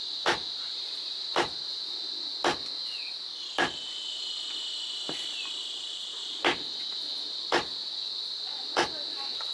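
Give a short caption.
Khukuri chopping pork on a wooden chopping block.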